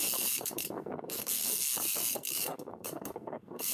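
Fishing reel clicking and ratcheting rapidly while a hooked fish pulls on the bent rod.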